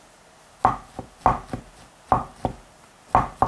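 Kitchen knife chopping on a cutting board, mincing fresh shiitake mushroom finely: sharp knocks in short uneven runs of two or three, with brief pauses between.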